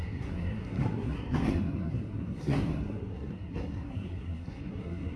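Freight train's covered hopper wagons rolling past at close range: a steady low rumble, with a few sharp louder clanks between about a half and two and a half seconds in.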